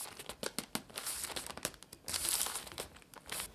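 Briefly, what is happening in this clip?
Baking parchment paper rustling and crinkling as hands peel it back, fold it and press it flat. The crinkling comes in irregular bursts with short pauses.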